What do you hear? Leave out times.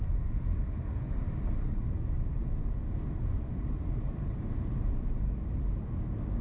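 A car driving on the road: steady low rumble of engine and tyre noise.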